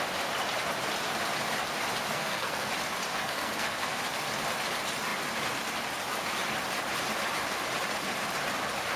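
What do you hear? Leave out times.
Hailstorm: hail and heavy rain pelting the ground, a dense, steady hiss of countless small impacts.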